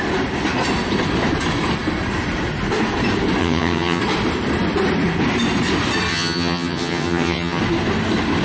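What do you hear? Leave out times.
Freight train of loaded covered hopper cars rolling past at trackside: a steady, loud rumble and clatter of steel wheels on the rails.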